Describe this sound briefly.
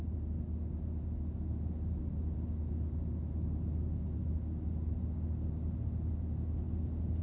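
Steady low drone of a car cruising at highway speed, heard inside the cabin: road and engine noise with a faint hum above it, unchanging throughout.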